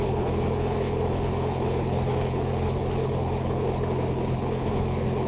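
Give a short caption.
MTD lawn tractor engine running steadily while the tractor is driven.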